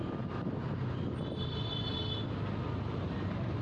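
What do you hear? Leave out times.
Motorcycle engine running steadily while riding, mixed with wind rush and the sound of surrounding street traffic.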